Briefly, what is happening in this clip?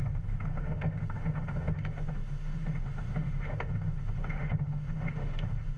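Steady wind buffeting the microphone, mostly a low rumble, with a polyester flag flapping on its flagpole in short irregular flicks.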